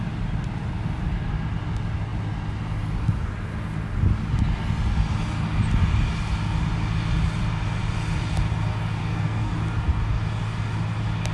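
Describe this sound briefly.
Distant tractor engine running steadily as it disks the field, with wind rumbling on the microphone.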